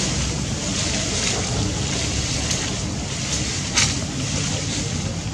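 Wind rumbling on the microphone over a steady high hiss, with a single sharp click about three and a half seconds in.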